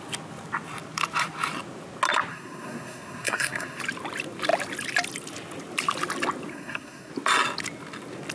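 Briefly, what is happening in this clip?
Hands splashing in shallow water, with drips, trickles and irregular splashes.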